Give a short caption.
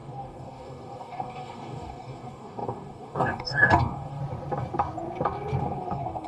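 Electric motor of a converted Allis-Chalmers Model G tractor whining, its pitch slowly rising and falling, while the basket weeder working the rows rattles and clicks.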